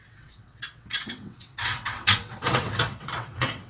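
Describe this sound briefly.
Metal objects being handled and set down on a large engraved metal tray.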